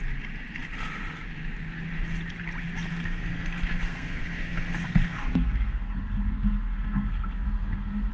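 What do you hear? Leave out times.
Water sloshing and splashing against a skiff's fiberglass hull while a swimmer holds onto its side.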